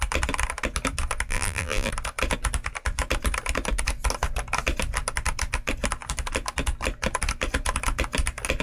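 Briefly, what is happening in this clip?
Continuous fast typing on a stock, unmodified Risophy PC404 75% mechanical keyboard with Huano Red switches and PBT keycaps: a dense, unbroken stream of keystroke clacks.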